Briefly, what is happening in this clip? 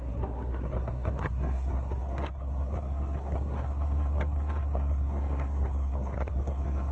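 2005 Vespa PX150's two-stroke single-cylinder engine running under way.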